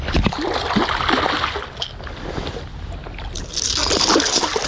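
Water splashing and sloshing as a hooked striped bass thrashes at the surface while it is landed; the splashing gets louder about four seconds in.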